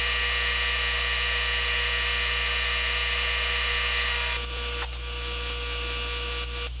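Induction heater running steadily with a bar of steel in its coil: a steady electrical hum with a high whine over it. About four and a half seconds in, the sound steps down to a quieter hum with a few faint clicks.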